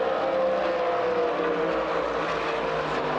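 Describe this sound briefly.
A pack of GT3 race cars running through a corner, their engine notes overlapping steadily.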